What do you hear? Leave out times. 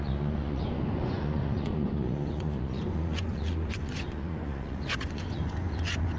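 Gloved hands scraping and crumbling caked mud off a corroded curved metal find pulled up by a magnet, a scattered run of small clicks and scrapes over a steady low rumble.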